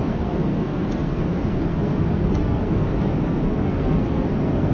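Steady rain falling on a lake's surface, an even rushing hiss with a couple of brief high drop ticks.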